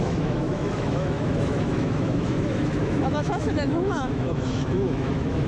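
A loud, steady low rumble with people's voices talking in the background, briefly clearer about two-thirds of the way in.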